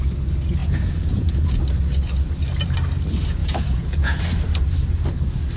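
Steady low rumble of wind on the microphone and water lapping at a small open boat's hull, with scattered short splashes and knocks.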